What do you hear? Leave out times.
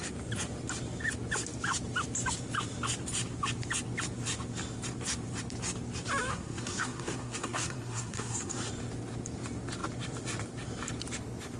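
Newborn American pit bull terrier puppies squeaking and whimpering while they nurse.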